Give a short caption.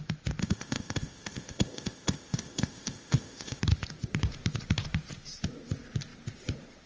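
Fingertips coated with the sticky resin of a Youkai Kemuri toy pressed together and pulled apart right at the ear of a dummy-head microphone.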